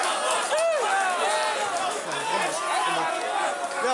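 A standing crowd of people talking and calling out over one another, many voices at once, with one voice shouting out about a second in.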